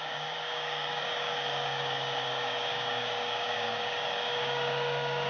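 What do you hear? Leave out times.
CNC router spindle running steadily with a high whine while a 90-degree V-bit lightly scores a shallow line into birch plywood.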